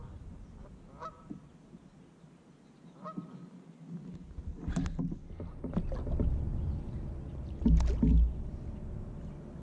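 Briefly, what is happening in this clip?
Knocks and splashes as a bass is handled over the side of a kayak and released into the water.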